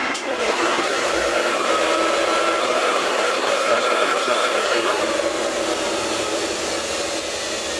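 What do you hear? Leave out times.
Several Hoover upright vacuum cleaners running at once, their motors whining together in a dense, steady drone.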